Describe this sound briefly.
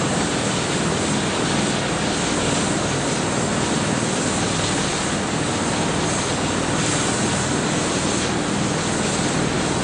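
Airbus H145 rescue helicopter's twin turboshaft engines and rotor running loudly and steadily.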